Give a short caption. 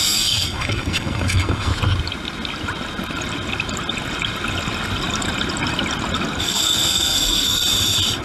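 Scuba diver breathing through a regulator underwater.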